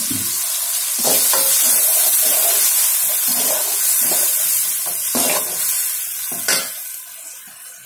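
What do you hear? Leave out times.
Shallots, garlic and a ground paste frying in hot oil in a metal kadai, giving a steady sizzle.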